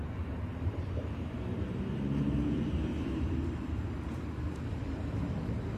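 Street traffic rumble, with a vehicle passing and swelling louder about three seconds in before easing off.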